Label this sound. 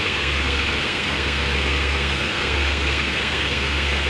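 room tone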